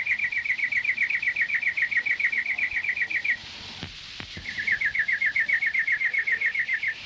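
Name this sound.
greenfinch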